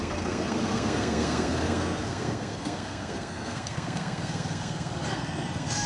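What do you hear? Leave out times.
Slow mixed road traffic of motorcycles, trucks and a bus, engines running steadily.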